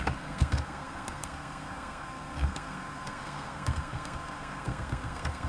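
Keys tapped on a computer keyboard: irregular clicks and light thuds, a few at a time, as text is edited.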